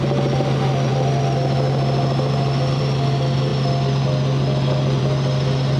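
Cabin noise of a Robinson R44 Raven I helicopter in flight: its Lycoming O-540 six-cylinder engine and rotors make a loud, steady low drone over a constant rushing noise.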